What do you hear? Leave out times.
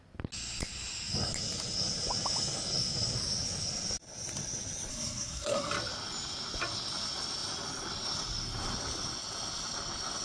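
Steady hiss of a cast iron pan of oil heating on a gas burner.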